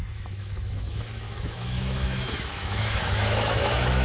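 Single-cylinder Royal Enfield Himalayan motorcycle riding along a dirt trail, its engine getting louder as it comes close and loudest just before the end.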